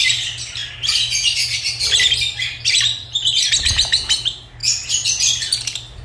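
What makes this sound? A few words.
lovebird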